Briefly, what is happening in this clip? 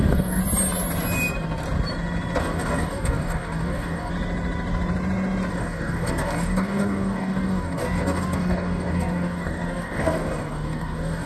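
Diesel garbage truck idling while parked.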